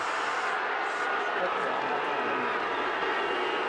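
Stadium crowd cheering steadily after a touchdown.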